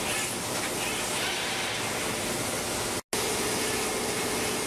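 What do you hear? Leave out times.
Steady machinery noise from an automated plant-bedding line running.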